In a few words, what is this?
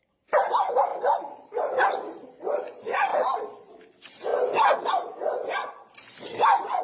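dog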